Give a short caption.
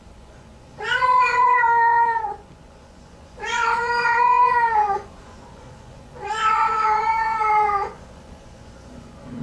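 Lynx point Siamese cat yowling: four long, drawn-out calls, the first one softer and shorter, the other three loud. This is distress crying of the kind the owner calls a meltdown, which comes back hours after her bath.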